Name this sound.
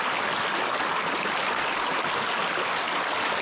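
stream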